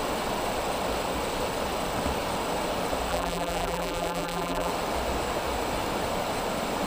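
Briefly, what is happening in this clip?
Shallow, fast-running river current rushing over rocks: a steady, even rushing without breaks.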